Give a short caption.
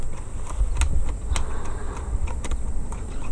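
Low, fluctuating rumble of wind on the microphone, with scattered sharp clicks of a steel hose-clamp hoof band and a hand tool being handled against a horse's hoof.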